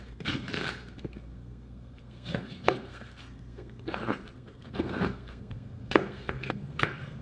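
Chef's knife cutting through an onion and lemons on a cutting board: a run of separate chops and slices, each knife stroke ending in a knock on the board, at an uneven pace.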